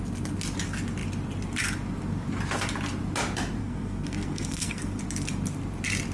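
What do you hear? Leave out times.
Eggs being cracked into a ceramic bowl.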